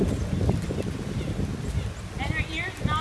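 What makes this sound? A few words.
horse hooves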